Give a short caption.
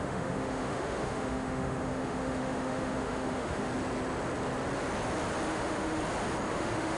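Electric motor and propeller of an E-flite Timber RC plane running in flight, heard from a camera under its belly with loud wind rushing past.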